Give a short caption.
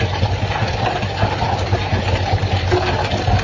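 Fishing boat's engine running steadily with a low, even hum.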